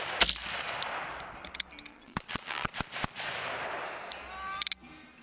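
AR-15 carbine shots fired in irregular strings, about nine in all: a pair near the start, a quick cluster of about five in the middle, and a double near the end, each cracking sharply with a short echo off the range.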